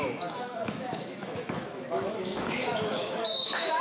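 A basketball being dribbled on an indoor gym floor, a run of short bounces, under the chatter of voices around the court. A brief high-pitched tone comes near the end.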